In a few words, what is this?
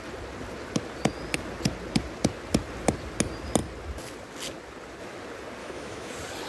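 hammering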